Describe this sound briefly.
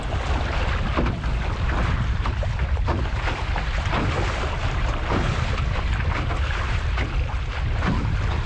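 Wind buffeting the microphone over water rushing and slapping against the aluminum hull of a Grumman 17 canoe under sail, with frequent short splashes as it cuts through choppy waves.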